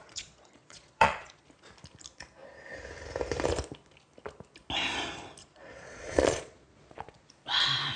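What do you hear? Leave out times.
Close-miked eating of kalguksu noodles and spicy napa cabbage kimchi.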